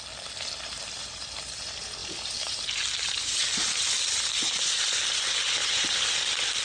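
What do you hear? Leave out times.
Masala-coated pomfret fish frying in hot oil in an iron kadai: a steady sizzle with fine crackling.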